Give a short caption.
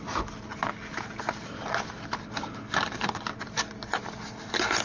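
Cardboard packaging being handled.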